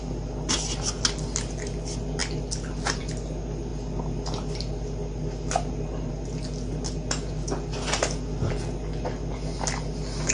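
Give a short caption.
Close-miked biting and chewing of a tuna sandwich on soft white bread: wet mouth sounds with scattered small clicks, coming in irregular bursts, over a steady low hum.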